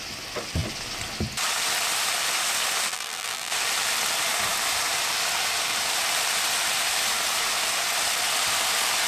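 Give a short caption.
Ground pork, onion and carrot sizzling in a frying pan while a spatula stirs and scrapes, with scattered light knocks against the pan. The sizzle jumps louder or quieter suddenly a few times.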